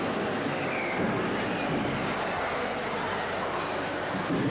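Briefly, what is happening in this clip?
1/10-scale electric 2WD off-road buggies racing on an indoor carpet track: motors whining, rising and falling in pitch as they brake and accelerate, over a steady loud din of the hall.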